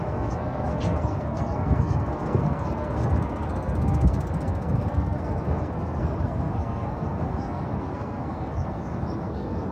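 Outdoor city ambience while walking: a steady rumble of distant traffic and wind on the microphone, with footsteps and a few faint high bird chirps.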